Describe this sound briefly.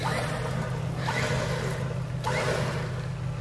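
Mitsubishi L300 van's 2.4 L 16-valve petrol engine idling steadily while it waits to winch.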